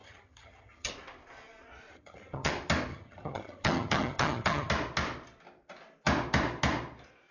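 Hammer blows: sharp knocks in uneven runs, one about half a second in, two a little later, then a quick run of about eight and three more near the end.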